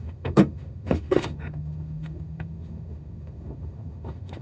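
Handling noises of a car door's mirror wiring harness being pulled through a hole in the door's plastic inner shield: a few short, sharp clicks and scrapes about half a second in and again near the end, over a low steady hum.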